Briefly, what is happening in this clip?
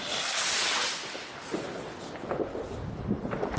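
Signal rocket firework.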